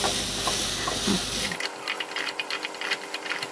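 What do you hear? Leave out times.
Diced carrots and beans sizzling in oil in an aluminium kadai while a wooden spatula stirs them, scraping and tapping the pan.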